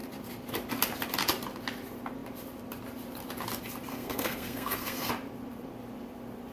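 Clear plastic marker case being handled, with a run of light plastic clicks, crackles and rattles that stops about five seconds in.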